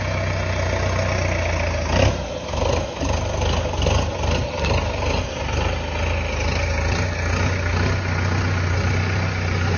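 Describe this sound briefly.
Sonalika 60 tractor's diesel engine running steadily while the tractor tries to work its way out of deep paddy-field mud.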